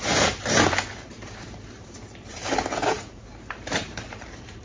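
Kraft paper wrapping rustling and crinkling in a few short bursts as a potted plant is pulled out of its paper bag, loudest near the start.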